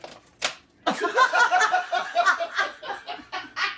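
A few sharp knocks in the first second, then a person laughing hard in short repeated bursts.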